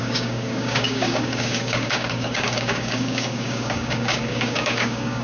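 Irregular small clicks and taps of hands working a black plastic display frame, over a steady low hum.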